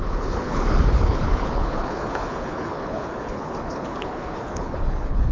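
Wind rumbling on the microphone over a rushing wash of sea surf, swelling about a second in and easing off, with gusts again near the end.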